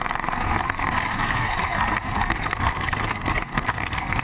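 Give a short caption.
RC car driving over rough dirt and grass, heard from a camera mounted on the car: a loud, steady rumble of the drivetrain and wheels.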